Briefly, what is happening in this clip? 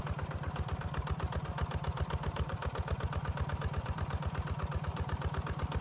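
Two-wheel walking tractor's single-cylinder diesel engine running with a fast, even chug while pulling a plough through dry field soil.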